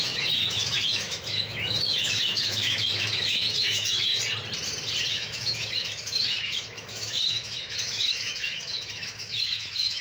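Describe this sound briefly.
A large flock of budgerigars chattering and chirping continuously, with wings flapping as birds fly about, over a faint low steady hum.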